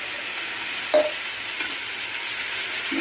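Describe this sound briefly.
Chicken pieces sautéing in oil in a frying pan with onion, ginger and garlic: a steady sizzle, with a few short sharp clicks here and there.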